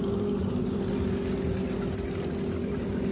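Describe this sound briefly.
Engine of a small watercraft cruising slowly, a steady drone whose pitch holds level.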